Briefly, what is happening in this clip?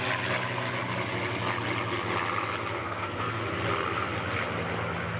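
A formation of four Spitfires with piston engines droning as they fly past.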